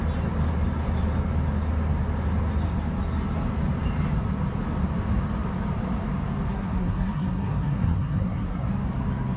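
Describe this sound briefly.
Running sound of a JR West 223 series 1000 subseries electric train with its Hitachi first-generation IGBT inverter: a steady rumble of wheels on the rails with low, even hums from the traction equipment.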